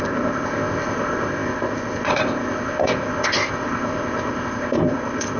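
A handful of sharp knocks and clanks from the red sheet-metal gas-cylinder stand being picked up and handled, some with a brief metallic ring, over a steady background hum.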